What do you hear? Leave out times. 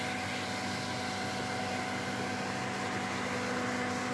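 Snowmaking machine (snow cannon) running: a steady fan-like whir with a hum and a hiss of spray, growing gradually louder.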